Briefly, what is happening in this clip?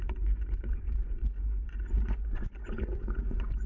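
Mountain bike ridden fast over a bumpy dirt trail, heard from a GoPro riding with it: a steady rumble of wind on the microphone, with the rattle and knocks of the bike over roots and ruts.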